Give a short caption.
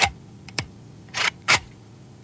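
Semi-automatic AK-47 look-alike rifle being handled and readied to fire: a few sharp metallic clicks and clacks.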